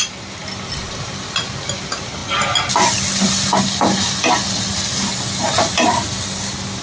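Wooden spatula scraping and stirring ground spices into frying masala paste in a non-stick pan, in irregular strokes. A light sizzle of the masala frying comes in about two and a half seconds in.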